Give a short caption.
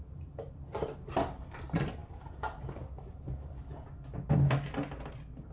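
Handling of a cardboard 2013-14 Upper Deck The Cup hockey card box as it is opened: the seal is picked and torn, the inner box is slid out of its sleeve and the lid lifted off.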